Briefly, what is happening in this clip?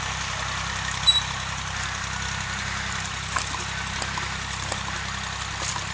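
Vintage tractor engine running steadily at low revs as it pulls a seed drill across ploughed ground, with a few light knocks and clicks over it.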